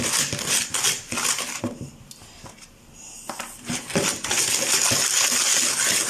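Wire balloon whisk creaming butter and sugar in a plastic bowl: rapid scratchy strokes of the wires through the mixture and against the bowl. The whisking stops for about two seconds near the middle, then starts again.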